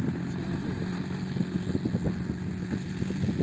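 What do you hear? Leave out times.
Radio-controlled model airplane's engine running steadily at low throttle while the model taxis on grass.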